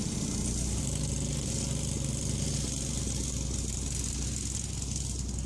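Small go-kart engines running across a lawn, a steady drone that rises and falls slightly in pitch, under a constant high hiss.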